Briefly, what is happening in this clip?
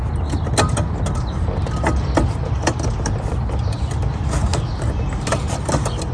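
Scattered small clicks and taps of hard plastic as a hand works an H7 halogen bulb into its spring-loaded socket behind the headlight housing, over a low steady rumble.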